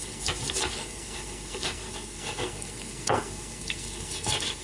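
Kitchen knife cutting raw chicken thigh into small pieces on a cutting board: scattered soft knocks of the blade on the board, with one sharp knock about three seconds in.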